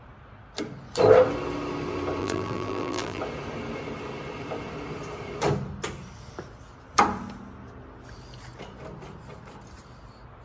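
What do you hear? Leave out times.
Webb metal lathe run under power, its drive giving a steady hum of several tones, started and stopped with loud clunks of its control levers.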